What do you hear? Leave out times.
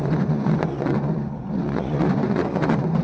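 Metre-gauge train rolling directly over a microphone lying between the rails.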